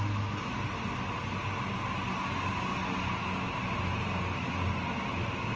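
Sydney Trains Waratah A-set double-deck electric train moving along the platform, a steady running noise with a low hum underneath.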